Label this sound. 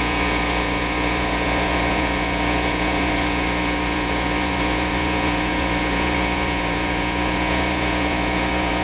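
overlock machine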